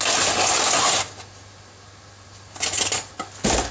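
Paper and cardboard rustling as icing sugar is shaken from its box into a bowl, for about a second. More rustling follows near the end, with a soft thump as the box is set down on a wooden board.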